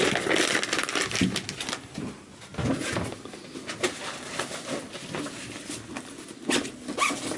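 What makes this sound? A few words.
rustling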